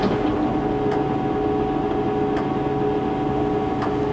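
Blanchard 22K-42 rotary surface grinder's chuck drive and six-speed gearbox running in the 12 RPM chuck speed, with the grinding spindle off. It makes a steady hum of several held tones, with a faint tick about every second and a half; the highest tone drops out near the end.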